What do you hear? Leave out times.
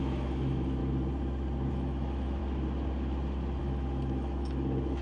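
Yanmar 4JHE four-cylinder inboard diesel of a sailing yacht running steadily under way: a constant, even drone with a steady hiss over it.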